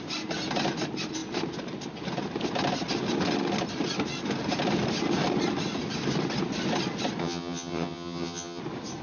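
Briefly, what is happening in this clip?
Isuzu NPR350 4WD diesel truck driving down a rough unsealed track: engine running under a steady road noise, with frequent short knocks and clatters from the body and load over the bumps.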